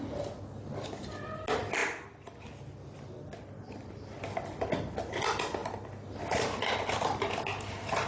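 Cardboard earphone box being opened by hand: the flap pulled free and the inner tray slid out, with scraping and rustling of card. One sharper scrape comes about one and a half seconds in, and a busier run of rustles from about five seconds on.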